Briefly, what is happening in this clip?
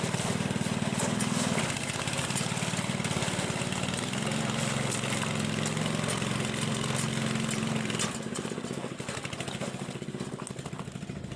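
Small petrol engine of a Muck Truck powered wheelbarrow running steadily.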